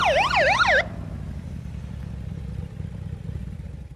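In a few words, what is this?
siren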